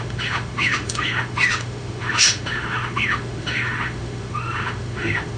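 Budgie chirping and chattering: a string of short chirps and warbles, with one louder, sharp chirp about halfway through, over a steady low hum.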